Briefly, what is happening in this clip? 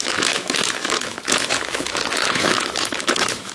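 Chip bag crinkling and rustling in irregular, crackly bursts as a Giant Schnauzer works her head around inside it.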